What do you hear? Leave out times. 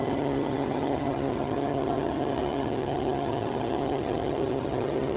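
Steady whirring hum of running machinery, with several steady tones over it and no change in level.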